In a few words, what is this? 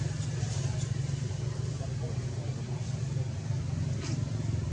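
vehicle engine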